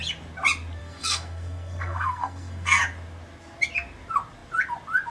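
Grey butcherbird calling: a loose series of about a dozen short notes, some harsh squawks and some brief clear notes that slide in pitch.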